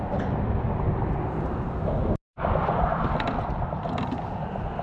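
Steady low rumbling outdoor noise on the microphone, broken by a short dead-silent gap about two and a half seconds in where the recording cuts.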